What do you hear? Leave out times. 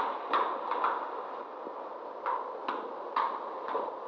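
Steady hiss with a series of sharp knocks or taps at uneven intervals, about nine in all.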